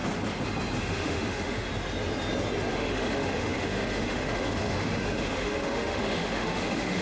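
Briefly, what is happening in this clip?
Intermodal freight train of trailers on flatcars rolling past at close range: a steady low rumble with rapid clatter of wheels over the rails and faint high-pitched wheel squeal.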